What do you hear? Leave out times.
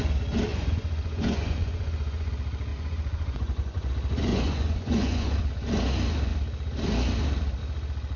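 Honda Rincon 680 ATV's stock single-cylinder engine idling steadily just after start-up, with a low, even pulse.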